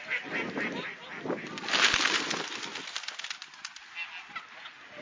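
Geese honking in short calls, with a loud rush of noise about one and a half seconds in.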